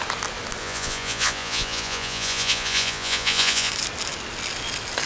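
Catfish skin being pulled off the flesh with pliers: faint tearing and crackling with scattered small clicks, the sharpest about one and a half seconds in.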